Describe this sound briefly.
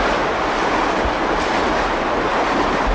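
Virgin River water rushing steadily, an even flowing-water noise, with a few faint low bumps like wind on the microphone.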